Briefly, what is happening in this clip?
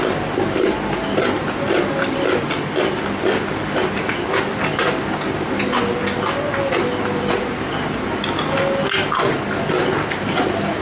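Close-up mouth sounds of a person chewing a hand-eaten mouthful of rice and curry: irregular small wet clicks and smacks.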